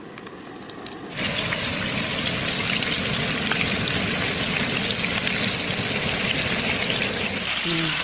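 Coated chicken lollipops deep-frying in hot oil in a large kadai, a steady crackling sizzle that jumps much louder about a second in.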